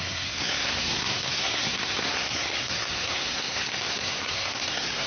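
Steady rain falling on a tarp overhead, heard from beneath it: an even hiss with many small drop ticks on the fabric. It becomes brighter and a little louder about half a second in.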